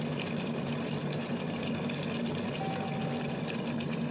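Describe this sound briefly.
KitchenAid variable-temperature electric kettle heating half a litre of water, a steady hissing noise with a low hum under it as the water climbs toward the boil.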